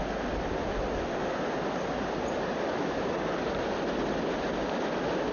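Steady rush of a shallow mountain river flowing over stones, with a few faint, short high chirps.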